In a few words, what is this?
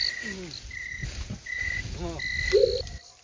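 cricket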